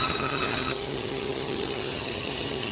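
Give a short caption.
Martin T60C sliding table saw's motor and blade running steadily with an even hum.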